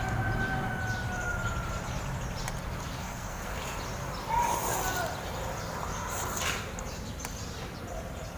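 A person slurping noodles, with two short slurps about four and six seconds in, over faint background noise.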